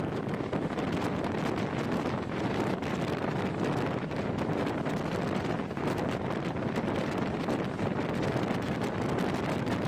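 Wind buffeting the microphone held out of a moving passenger train's window, over the steady running rumble of the coach on the track.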